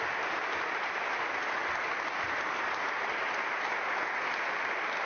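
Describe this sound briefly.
A seated audience applauding, many hands clapping steadily.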